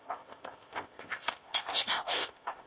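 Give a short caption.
A person slurping thick, sauce-coated stir-fried noodles.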